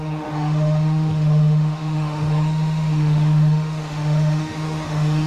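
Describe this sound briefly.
Electric power tool motor running with a steady hum.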